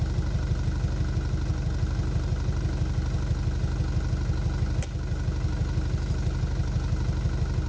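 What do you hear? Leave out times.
Light lorry's engine idling steadily, with a few sharp knocks over it.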